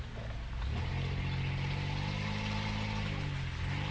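Off-road 4x4's engine running under load in low gear, heard from inside the cab, its revs rising and easing off a couple of times.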